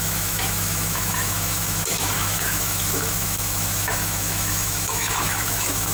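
A metal spoon knocking and scraping against a steel kadhai as fried balls are scooped out of the oil: a few separate sharp clicks, the loudest about one and a half seconds in, over a faint low hum.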